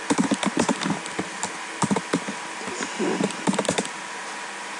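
Typing on a computer keyboard in short bursts: a quick run of keystrokes in the first second, a few more around two seconds in and another cluster near four seconds, then the typing stops. The keystrokes save the edited script file and re-run it from the terminal.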